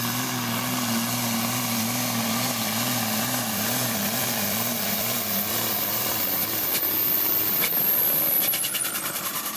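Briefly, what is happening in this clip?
John Deere farm tractor's diesel engine at full load pulling a weight sled, growing louder as it approaches, with a high turbo whistle climbing slowly in pitch and the engine note wavering as the load surges.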